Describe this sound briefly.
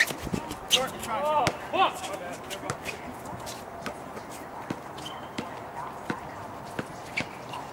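Basketball dribbled and players' footsteps on an outdoor hard court: irregular sharp knocks.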